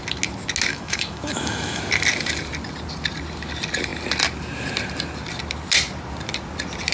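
Hard plastic parts of a Transformers Titans Return Highbrow figure clicking and rattling as it is handled and its parts are moved, with light rustling between; the sharpest click comes about five and a half seconds in.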